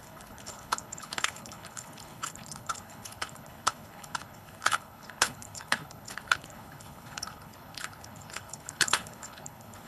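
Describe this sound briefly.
A greyhound gnawing a raw turkey leg: irregular sharp cracks and crunches of teeth on bone, with the metal tags on his collar clinking as his head works.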